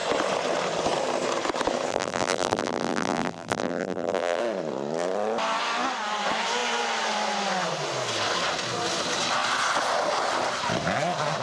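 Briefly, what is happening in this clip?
Rally cars driven flat out past the spectators one after another, engines revving high and dropping back through gear changes as they brake and accelerate through the bends, with some tyre noise.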